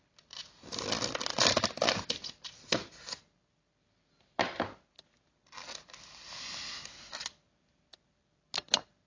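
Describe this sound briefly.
Packaging of a boxed airsoft pistol being handled: cardboard box and styrofoam insert rubbing and scraping, with paper rustling. It comes as a series of short noisy bursts separated by pauses, with a few sharp clicks.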